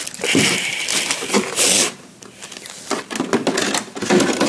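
Plastic bag crinkling and rustling, with scattered light clicks and knocks from a hard plastic RC truck body being handled. There is a short lull about two seconds in.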